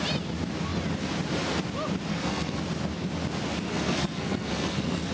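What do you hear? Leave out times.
Loud, steady rumbling din of a murga street parade and its crowd, blurred and distorted on the camera microphone.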